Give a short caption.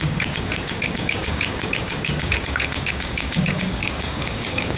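Small spring-loaded thread snips being snapped open and shut over and over.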